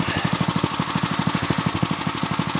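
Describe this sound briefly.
Engine of a Zimbru 6559 7 HP walk-behind tiller running steadily under load as it pulls a plough through hard ground caught with lucerne roots.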